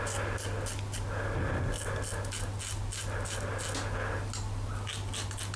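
Muhle R108 double-edge safety razor with a new blade cutting through lathered stubble: a faint, rapid, irregular crackle of short scraping clicks as the razor is drawn over the face.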